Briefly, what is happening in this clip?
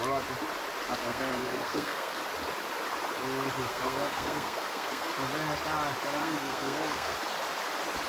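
River water running steadily, a continuous rushing wash.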